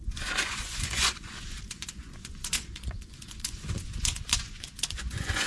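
A shovel working sawdust: two longer scraping, pouring bursts, one near the start and one near the end, amid scattered knocks and crunches.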